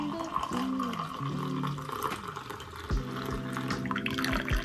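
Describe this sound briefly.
Hot coffee poured from a jug into a ceramic mug.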